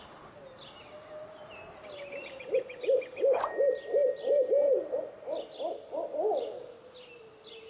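An owl giving a series of about a dozen quick, evenly spaced hoots, roughly four a second, after a faint steady tone. A single sharp ding rings out early in the series, and faint high chirps sound in the background.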